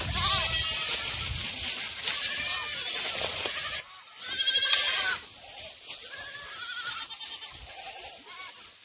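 A herd of Korean black goats bleating, many separate wavering calls from different animals, the loudest about four and a half seconds in.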